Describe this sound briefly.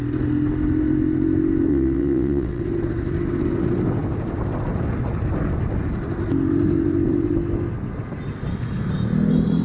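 Jawa Type 593 250cc two-stroke motorcycle engine running under way, its pitch climbing again and again as it accelerates through the gears.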